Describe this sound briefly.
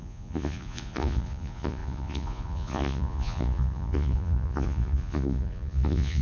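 Footsteps on the wooden boards and stairs of a lookout tower.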